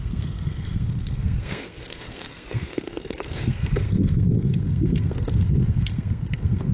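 Hockey skate blades gliding over pond ice while being towed: a rough low rumble with scattered sharp clicks, dipping for a second or so and then growing louder about halfway through.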